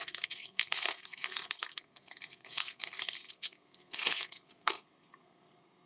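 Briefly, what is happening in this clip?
A foil trading-card pack wrapper being torn open by hand and crinkled.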